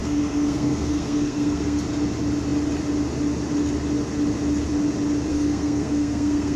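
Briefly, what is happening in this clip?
Cabin noise inside a Boeing 747-400 taxiing: a steady drone with a constant hum and a low rumble that comes and goes.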